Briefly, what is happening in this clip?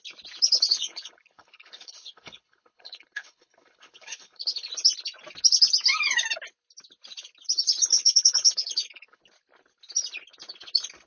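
Young puppies whining and squealing in repeated high-pitched bouts.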